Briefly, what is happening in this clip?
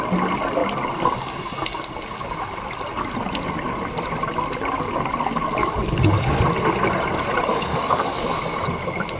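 Underwater sound of a scuba diver's regulator and exhaled bubbles: a steady muffled bubbling and gurgling.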